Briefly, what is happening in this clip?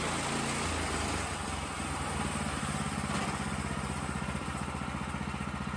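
Gas engine of a Woodland Mills HM130MAX bandsaw mill running steadily as the blade saws through a cottonwood log.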